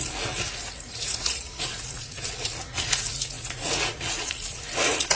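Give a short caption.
Hands squeezing and kneading soft semolina dough mixed with an onion, olive and caper filling in a plastic bowl, in irregular short bursts over a faint steady low hum.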